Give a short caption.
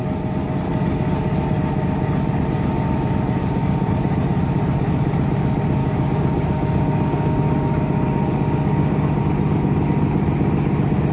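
Bangladeshi broad gauge diesel locomotives.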